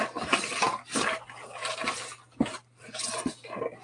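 A shipping package being pulled open and handled by hand: irregular crinkling, rustling and small clicks and knocks of cardboard and plastic packing.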